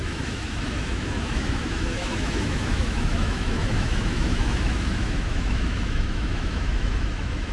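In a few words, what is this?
rain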